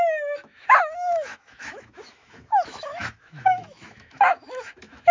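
Dog whining and yipping excitedly in greeting, a string of about six or seven short, high calls that slide downward in pitch.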